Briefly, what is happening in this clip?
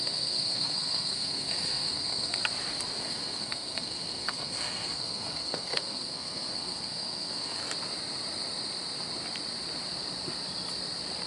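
Steady night chorus of insects such as crickets, a continuous high-pitched trill that does not let up.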